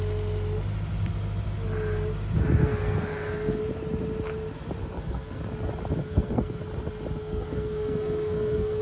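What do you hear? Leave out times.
A Caterpillar 306 CR mini excavator's diesel engine runs steadily under a steady whine.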